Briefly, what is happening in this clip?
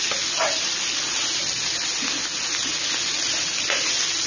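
Chunks of onion, capsicum and tomato sizzling in oil in a frying pan, with a steady hiss.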